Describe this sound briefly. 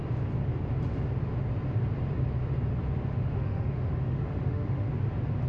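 Large generator set running steadily: a loud, even mechanical noise over a deep hum.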